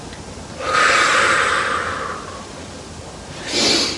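A person's slow, deliberate breathing during a breathing exercise. A long breath runs for about a second and a half starting about a second in, then a short, sharp breath comes near the end.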